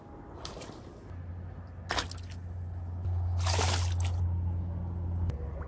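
A hooked crappie splashing at the water's surface as it is brought in, with two main splashes about a second and a half apart and a few smaller ones, over a low rumble.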